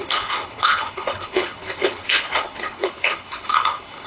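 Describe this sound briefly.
Close-up crunching as a person bites and chews hard white sticks.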